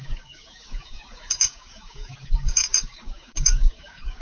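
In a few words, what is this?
computer mouse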